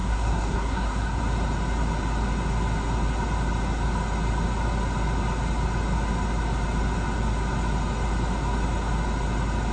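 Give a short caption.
Steady low rumble of an idling vehicle, heard from inside the stopped car, with no change throughout.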